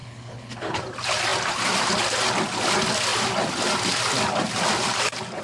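Water churning and sloshing in a wringer washer's tub as the Easy agitator starts up about a second in, the splashing coming in continual surges.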